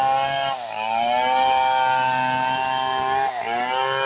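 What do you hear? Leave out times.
Stihl 070 two-stroke chainsaw cutting through a log.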